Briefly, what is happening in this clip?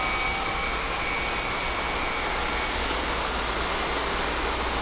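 A Stadler passenger train running, its motors whining at several pitches that slowly drift over a steady rumble.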